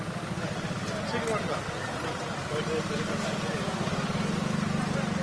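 A vehicle engine running steadily at idle, a low even hum, a little louder in the second half, with people's voices faintly in the background.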